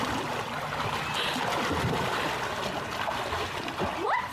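Two children swimming a race in a pool, their arms and kicks splashing the water steadily. The splashing is loudest at first and eases off. A short rising voice call sounds near the end.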